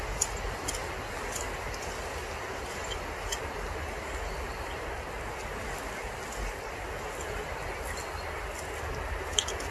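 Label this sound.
hand trowel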